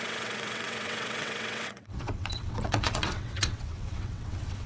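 Electric sewing machine stitching steadily, then stopping abruptly about two seconds in. Scattered clicks and fabric rustling follow as the sewn piece is pulled out from under the presser foot.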